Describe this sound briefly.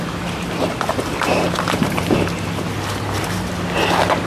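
Young brown bear eating at close range: chewing and sniffing at its food.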